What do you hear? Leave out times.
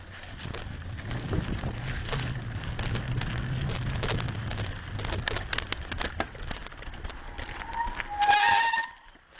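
Mountain bike riding fast down a rough, wet, stony track: a continuous rattle of the bike and camera over rocks, tyre noise and wind on the microphone.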